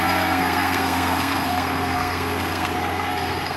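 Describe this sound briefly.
Fendt Vario tractor engine running steadily under load while pulling a reversible plough.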